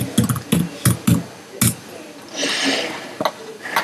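Computer keyboard keys and mouse buttons clicking: a quick run of about eight sharp clicks in the first two seconds, then a few single clicks near the end. A short soft hiss about two and a half seconds in.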